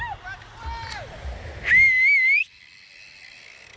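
Short shouted calls, then about two seconds in a person gives one loud whistle, a wavering tone that climbs slightly and lasts under a second.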